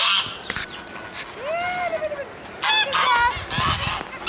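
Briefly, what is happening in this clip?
A flock of domestic Kars geese honking.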